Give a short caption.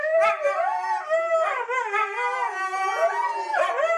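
Several huskies howling and roo-rooing loudly together, their sliding, wavering calls overlapping into a chorus. It is excited vocalising at the prospect of a walk.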